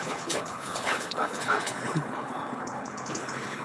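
German Shepherd dog panting, with a few light clicks and knocks.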